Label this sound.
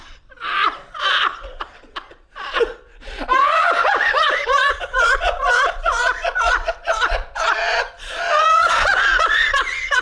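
laughter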